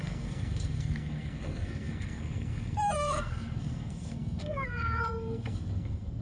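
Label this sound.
monkey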